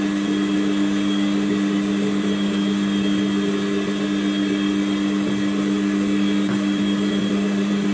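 Steady electrical hum, with one small click about six and a half seconds in.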